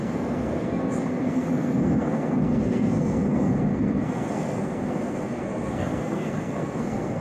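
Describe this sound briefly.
Seoul Subway Line 2 train running through a tunnel, heard from inside the car.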